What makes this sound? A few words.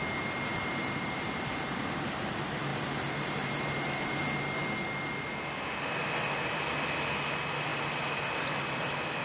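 jet engine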